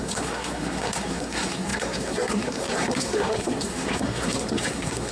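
Wooden spoon stirring a thick, creamy chicken mixture in a skillet: soft, irregular wet scraping and light clicks against the pan.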